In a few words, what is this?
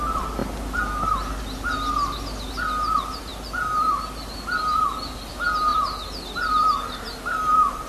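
bird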